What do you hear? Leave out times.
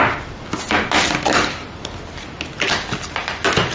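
Cards being handled on a table: a series of short rustles and light slaps in several bunches, as a reading deck is shuffled and cards are laid out.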